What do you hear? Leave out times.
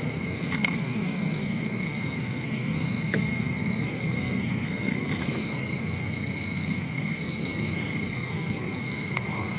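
Evening insect chorus of crickets: a steady high drone that runs without a break.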